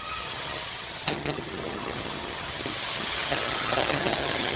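Aerial fireworks shells bursting: one sharp boom about a second in, then a few smaller bangs near the end.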